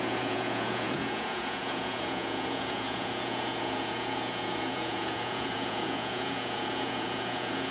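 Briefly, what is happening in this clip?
Metal lathe turning a steel DOM tube with an insert tool: the steady hum of the lathe running, with the hiss of the cut on top.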